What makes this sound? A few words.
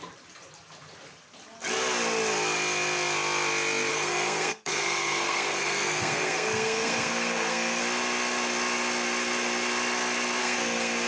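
air compressor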